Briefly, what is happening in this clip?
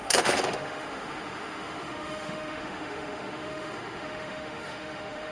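Caterpillar M315D wheeled excavator's diesel engine idling with a steady hum.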